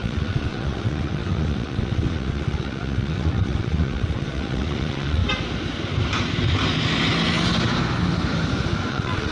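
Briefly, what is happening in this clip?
Street traffic running steadily on the road beside the sidewalk.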